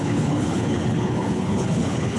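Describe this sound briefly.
A JR West 223 series electric train pulls out of the station.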